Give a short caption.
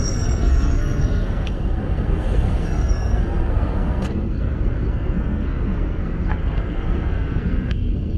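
Street traffic.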